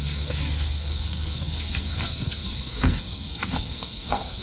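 Steady high-pitched drone of insects. About two and a half seconds in comes one sharp knock on the boat's hull, followed by a few lighter knocks as someone moves about on the small fishing boat.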